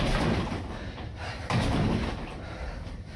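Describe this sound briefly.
Kicks landing on a freestanding body-opponent training dummy.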